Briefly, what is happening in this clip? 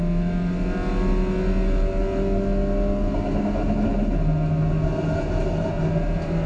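Dacia Logan Cup race car's four-cylinder engine heard from inside the cabin at racing speed, its pitch climbing steadily through the gears.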